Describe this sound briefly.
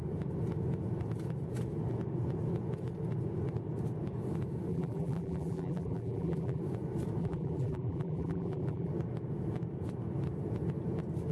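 Steady cabin noise inside a Boeing 737-900ER in descent: its CFM56-7B engines and the airflow over the fuselage make a low, even rumble.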